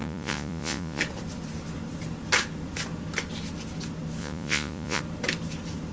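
A deck of tarot cards being shuffled by hand: irregular light clicks of cards sliding and tapping, a few per second, with one louder one about two seconds in, over a steady low hum.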